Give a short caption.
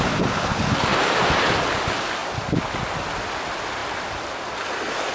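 Waves washing on the bay shore.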